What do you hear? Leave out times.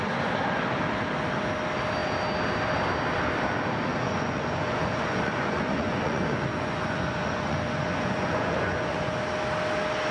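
Jet airliner engines running steadily at low power.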